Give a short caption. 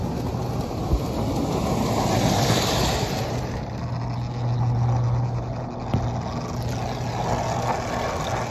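Lionel O-27 Santa Fe Warbonnet electric toy train running on three-rail track.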